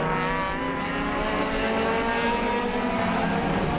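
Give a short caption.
A pack of National Hotrod race cars racing together, their four-cylinder engines revving. The pitch keeps rising as they accelerate and dropping as they lift off, with several engines overlapping.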